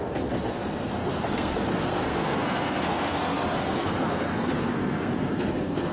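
A train running on the rails with a steady rumble and clatter, a little louder in the middle.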